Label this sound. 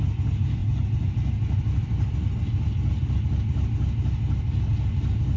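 truck engine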